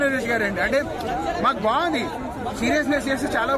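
Only speech: a man talking continuously, with chatter from other people around him.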